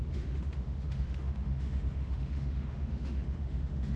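Steady low rumble of wind buffeting the microphone, with faint light ticks scattered through it.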